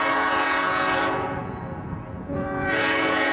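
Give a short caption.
Southern Railway EMD E8A diesel locomotive's multi-chime air horn sounding a chord in four blasts, long, long, short, long: the standard signal for a road grade crossing.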